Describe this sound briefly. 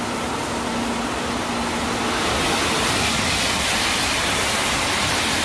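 Shinkansen bullet train passing through a station at full speed without stopping.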